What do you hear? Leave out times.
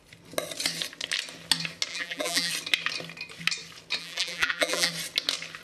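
A steel spoon stirring and scraping around a stainless steel bowl, mixing grated vegetables and peanuts, with irregular clinks and scrapes of metal on metal.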